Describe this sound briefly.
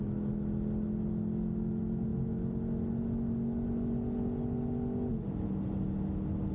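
Jaguar F-Type P300's turbocharged four-cylinder engine pulling hard.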